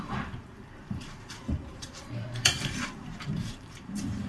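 A metal spoon stirring rice in a metal pressure cooker pot: soft scraping with scattered clinks of the spoon against the pot, and one sharper clink a little after two and a half seconds in.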